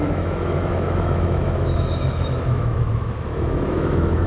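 Honda Click 125i scooter's single-cylinder engine running steadily while riding, heard with road and air rush; the engine note dips briefly a little over three seconds in.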